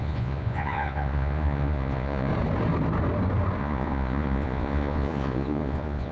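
A chicken calls briefly about half a second in. Then a rush of noise swells and fades over a few seconds above a low, steady rumble.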